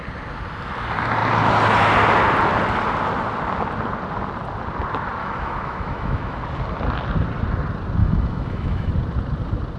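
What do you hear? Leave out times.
Outdoor airfield background: a steady low rumble.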